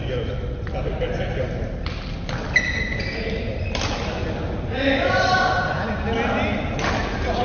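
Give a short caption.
Badminton rackets hitting shuttlecocks in a large sports hall: sharp hits at irregular intervals.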